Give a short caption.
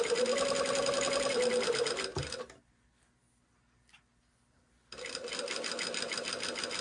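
Sewing machine running a straight topstitch around a knit neckline facing, in three runs.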